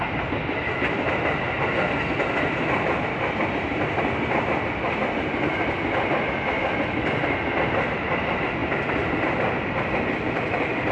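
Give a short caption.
KRL commuter electric train passing close by over a level crossing, its wheels running on the rails in a loud, steady noise.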